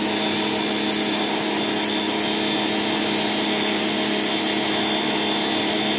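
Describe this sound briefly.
Electric pressure washer running steadily, a motor-and-pump hum with a high whine under the hiss of the water jet spraying on a pebble-stone floor.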